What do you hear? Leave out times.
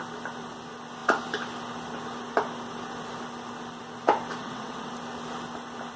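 About a dozen scattered sharp clicks and taps of a hand screwdriver, screws and a metal cabinet handle against a wooden cabinet door as the handle's screws are driven in by hand, over a steady low hum.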